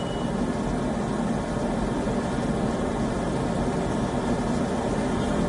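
Steady low hum and hiss, even throughout, with no distinct events.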